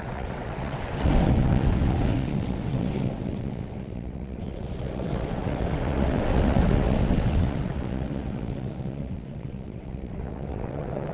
Pebble beach remnant Deoksan
Returning to this remnant pebble beach one year on...there is increased military security along the coast in this area...access is restricted...